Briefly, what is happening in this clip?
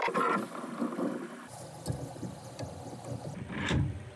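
Handling noises from a 3D-printed generator assembly: plastic parts and steel rods clicking, knocking and scraping irregularly as they are slid together and adjusted by hand.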